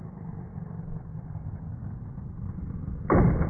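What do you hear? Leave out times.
Electric RC truck motor whining up in pitch as it accelerates, several times over.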